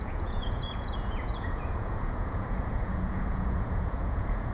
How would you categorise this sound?
Soundscapes > Nature